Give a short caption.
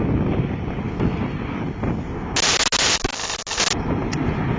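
Low, steady rumbling roar from the churning lava lake of Masaya volcano's Santiago crater.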